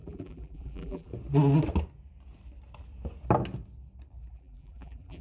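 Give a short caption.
A cardboard tablet box handled and opened by hand: scattered taps, knocks and rustling as the box is turned over and its lid slid off.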